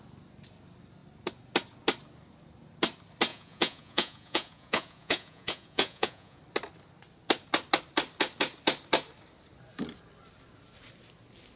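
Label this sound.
wood knocking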